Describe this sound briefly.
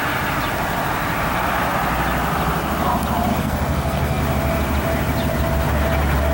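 Tobu 350 series electric train approaching along the track.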